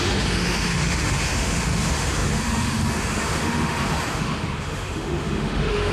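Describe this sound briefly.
A motor vehicle going past.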